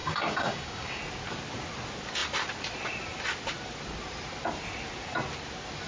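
A glass bowl set down on a stainless-steel grill shelf with a short clatter about half a second in, then a few scattered light clicks and taps as the fish-patty mixture is handled.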